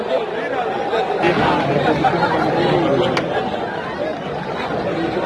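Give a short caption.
Spectators in the stands chattering, many voices overlapping at once.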